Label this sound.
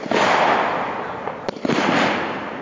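firework battery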